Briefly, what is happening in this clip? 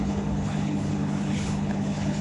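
A steady low hum runs throughout, with faint rasping scrapes of a straight razor shaving stubble along the neck and beard line.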